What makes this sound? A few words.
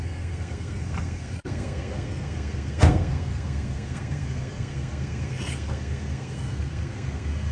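truck engine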